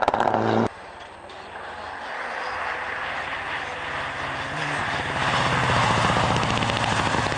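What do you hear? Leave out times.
A Mitsubishi Lancer Evolution rally car driven flat out.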